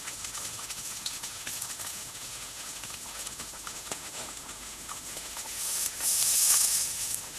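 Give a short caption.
Water gushing and trickling steadily into a garden pond.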